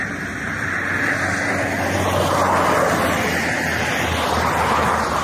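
A road vehicle passing on a highway: a rushing tyre-and-engine noise that swells to its loudest about two and a half seconds in, then fades, over a steady wind-like hiss.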